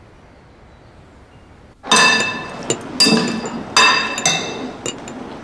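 Kitchen glassware or crockery clinking: after a quiet start, a run of sharp ringing clinks begins about one and a half seconds in, several loud ones less than a second apart with lighter taps between.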